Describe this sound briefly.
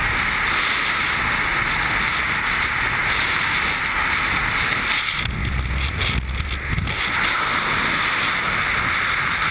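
Freefall wind rushing over the camera's microphone during a tandem skydive: a loud, steady rush of noise.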